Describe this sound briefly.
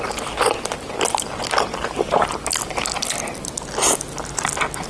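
Close-miked eating of fried birria tacos dipped in consommé: crisp bites through the fried tortillas and irregular crackly, wet chewing throughout.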